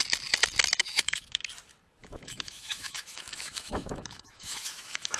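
Scratchy rubbing and crackling of a dog-mounted camera against the dog's fur and harness as the dog moves, dense at first, a short lull about one and a half seconds in, then more crackle with a couple of dull bumps.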